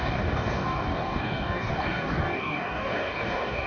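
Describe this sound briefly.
The movable dam's gate hoist machinery running steadily, a constant rumble with a high steady whine and faint metallic ticks over it, as a dam gate is lowered.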